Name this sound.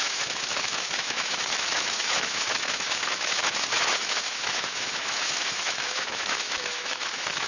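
wind noise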